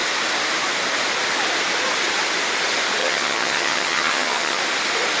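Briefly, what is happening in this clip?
Waterfall pouring down rock into a plunge pool: a steady, even rush of falling water.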